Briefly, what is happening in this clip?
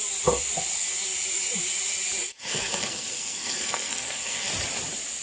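Steady high chirring of forest insects.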